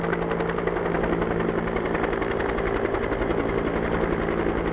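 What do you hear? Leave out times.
Bell AH-1S Cobra attack helicopter running: its two-bladed main rotor beats steadily over a continuous engine tone, with no let-up.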